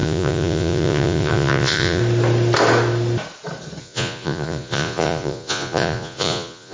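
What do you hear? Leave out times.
Hands working with tools and small parts.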